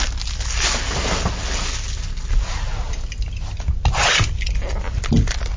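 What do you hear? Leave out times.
Foil wrappers of Topps Chrome baseball card packs being torn open and crinkled, with cards handled on the table.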